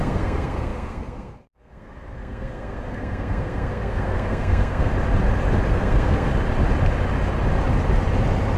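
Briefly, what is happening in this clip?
Honda Africa Twin 1000's parallel-twin engine running at road speed, mixed with steady wind rush on the rider's camera.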